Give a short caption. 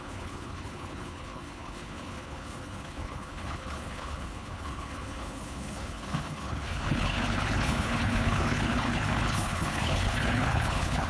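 Diesel tractor engines running as a bogged Belarus MTZ-820 works in deep mud.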